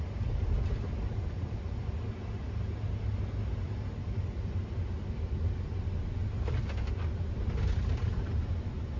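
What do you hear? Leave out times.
Mack Titan semi truck's diesel engine and road noise, a steady low rumble while driving at low speed.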